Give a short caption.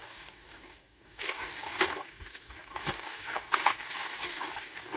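Shallow muddy pond water splashing and sloshing as it is beaten and stirred with a stick to drive fish toward a net.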